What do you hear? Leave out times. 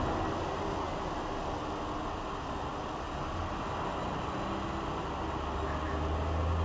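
City bus's diesel engine rumbling as the bus pulls up to the stop.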